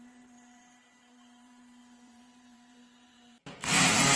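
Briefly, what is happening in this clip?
CNC engraving machine spindle running with a steady hum while milling a slot into a laminated board.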